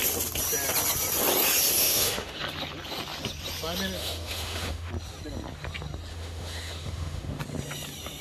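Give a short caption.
Indistinct talking among people standing around.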